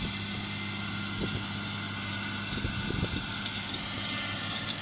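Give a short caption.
Fendt tractor running steadily under load while pulling a self-loading forage wagon that is picking up cut grass, a steady high whine over the engine hum.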